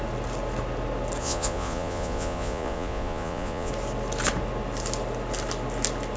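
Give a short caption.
Thin Bible pages being leafed through, with scattered soft crackles and rustles of paper over a steady low hum.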